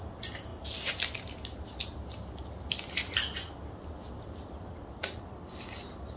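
Coarse, gritty potting mix being scooped with a metal scoop and poured into a plastic plant pot, then pressed in by hand: a scattered series of short, faint, dry scrapes and rustles.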